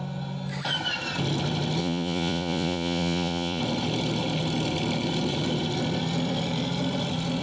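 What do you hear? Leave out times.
Gas engine of a large radio-control Focke-Wulf Fw 190 scale model running.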